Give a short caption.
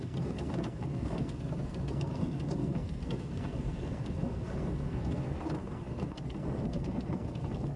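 A car driving, with steady engine and road rumble.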